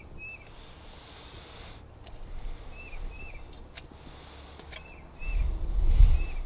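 A bird repeating a short two-note chirp, a pair every second or two, with a few light clicks of the fillet knife on the glass cutting board. A low rumble swells and fades about five and a half seconds in and is the loudest sound.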